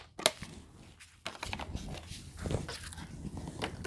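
A couple of sharp clicks from a metal steelbook case being handled, then plastic rustling and crinkling as the case is slid into a clear plastic slipcover.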